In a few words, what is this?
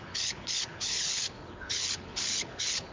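spray can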